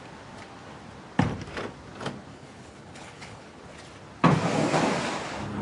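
Plastic crates knocking and clattering as they are set down in the back of a van, about one and a half seconds in, a few quick knocks. About three seconds later comes a loud sudden bang or rush of noise, and near the end a steady engine hum with road noise.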